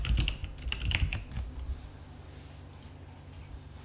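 Computer keyboard typing: a quick run of keystrokes that stops about one and a half seconds in, leaving a low steady hum.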